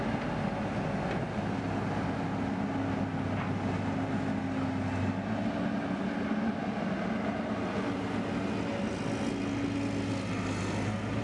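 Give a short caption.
John Deere 330C LC excavator's 8.1-litre six-cylinder diesel engine running steadily, its note changing a few times.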